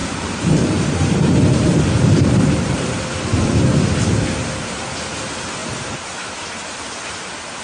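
Steady rain hiss, with a low rumble of thunder rolling in about half a second in and fading away after about four seconds.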